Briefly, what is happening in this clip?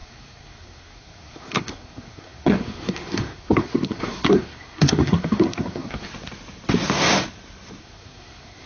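Handling noise from leather boots and their cardboard shoebox being moved by hand: short rustles and scrapes with a few sharp knocks and taps scattered through.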